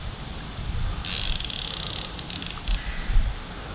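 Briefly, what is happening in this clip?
Steady high-pitched chorus of crickets trilling.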